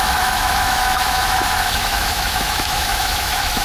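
A small creek trickling steadily through a snowy ravine, shallow water babbling over its bed with a few faint drips.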